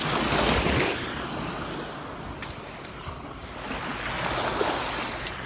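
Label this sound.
ocean waves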